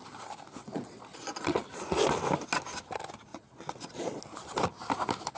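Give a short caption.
Irregular rustling with a string of sharp clicks and knocks: movement and handling noise as someone walks with a camera in hand.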